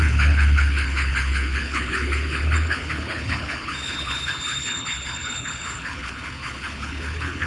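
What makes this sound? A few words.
model train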